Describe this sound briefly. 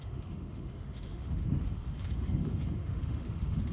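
Bicycle riding over paving: tyre rumble and wind buffeting the microphone, swelling and easing, with light rattling clicks.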